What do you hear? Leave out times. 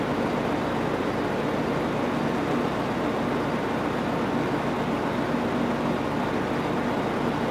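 Amtrak Superliner passenger train pulling slowly out of the station: a steady drone with a constant low hum.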